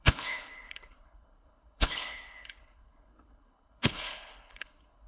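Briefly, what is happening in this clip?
.22 revolver firing powderless, primer-only rounds.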